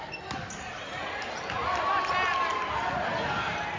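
Basketball being dribbled on a hardwood gym floor amid the chatter of a crowd of spectators, with short high squeaks of sneakers on the court.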